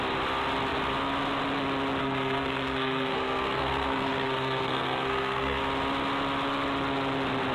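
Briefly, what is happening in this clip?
Vehicle engine running while driving on a gravel road, over a loud steady rush of tyre and wind noise.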